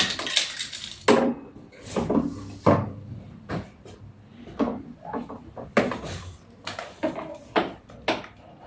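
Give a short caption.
Objects in a mixed heap of wood, metal and plastic items being handled, tapped and shifted by hand.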